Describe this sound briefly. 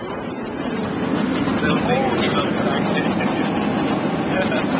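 Jet airliner heard inside the cabin from a window seat.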